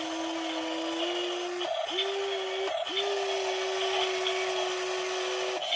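Small electric motors of a remote-control model Kobelco SK200 excavator whining steadily as the arm digs and the upper body swings. The whine shifts slightly in pitch, breaks off briefly about one and a half and two and a half seconds in, and drops away near the end as the controls change.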